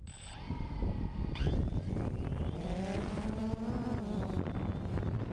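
DJI Phantom 2 quadcopter's four electric motors starting about half a second in with a brief high beep, then spooling up. The propeller whine climbs and wavers in pitch as the drone lifts off, then runs steadily. It is heard up close from the GoPro mounted on the drone.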